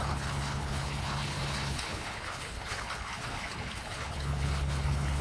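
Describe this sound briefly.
Water running across a concrete floor and spilling in a thin sheet over a step's edge: a steady trickling splash.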